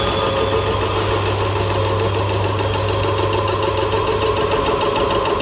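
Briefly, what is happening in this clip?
Portable piston air compressor running steadily, its motor and pump making a constant low hum with a fast, even knocking rhythm while it supplies air to a paint spray gun.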